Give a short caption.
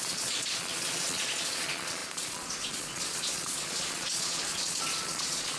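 Shower running: water spraying in a steady hiss with many small splatters as it falls on a person.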